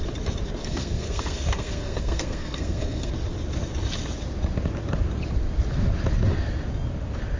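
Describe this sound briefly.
Steady low rumble of distant road traffic, with scattered light clicks and knocks as a metal pochade box is handled and its tray wiped with a rag.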